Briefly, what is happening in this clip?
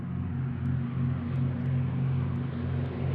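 Twin radial piston engines of a Douglas DC-3 running at high power, swelling as the aircraft comes down the runway.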